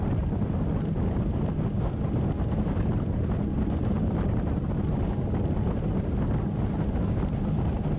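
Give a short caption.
Wind buffeting the microphone on a boat underway, over the steady drone of its outboard engine.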